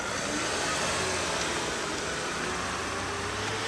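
A minivan's engine running steadily as the van pulls away, a low hum with a faint note that slowly rises.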